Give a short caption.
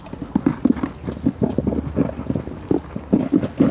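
German lop rabbit kits chewing carrot pieces close to the microphone.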